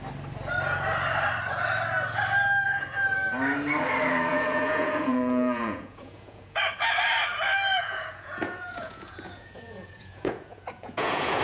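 Bantam roosters crowing, several crows in a row, the loudest about three and a half seconds in with a long held note that falls away at the end; shorter calls follow, then a few sharp clicks. A steady hiss starts suddenly near the end.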